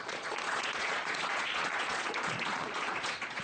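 Applause from an audience and panel: many hands clapping. It builds up in the first second and thins out near the end.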